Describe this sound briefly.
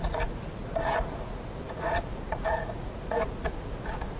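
Steel spatula scraping and tapping against the brass cup of a Casagrande liquid limit device as moist soil paste is spread into it: light metallic clicks at irregular intervals, each with a short ring.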